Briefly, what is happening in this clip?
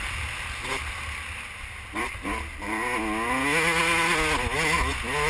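Yamaha YZ125 two-stroke motocross engine at high revs under hard acceleration. Its pitch climbs and drops again and again as the rider goes up through the gears and rolls off. Wind buffets the helmet-mounted microphone.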